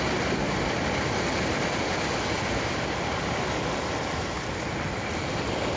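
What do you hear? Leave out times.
Small waves breaking and washing up a sandy beach.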